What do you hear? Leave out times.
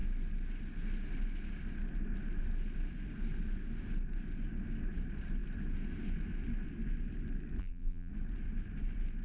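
Steady wind rush on the microphone and road noise from a velomobile rolling along asphalt at speed, with a couple of faint knocks from bumps in the road.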